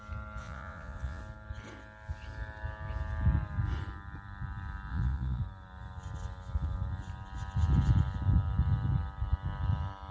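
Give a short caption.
Model airplane's two-stroke gasoline engine.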